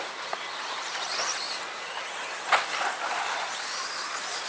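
Electric RC stadium trucks running around the track: a high whine from their motors rising and falling over steady tyre noise. There is one sharp knock a little under three seconds in.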